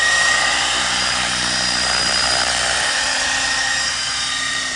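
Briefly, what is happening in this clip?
Gaui Hurricane 425 electric RC helicopter in flight: the high whine of its motor and rotor, its pitch sweeping down and back up several times as the helicopter manoeuvres.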